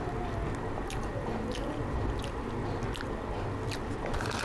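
Someone chewing very thin, crisp banana chips: sharp crunches about every half second, with a louder burst of crackling near the end.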